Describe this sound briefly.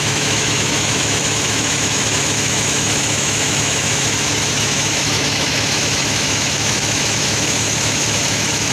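Band sawmill running steadily while its blade cuts lengthwise through a large albasia log on the carriage: a dense, continuous machine noise over a steady low hum.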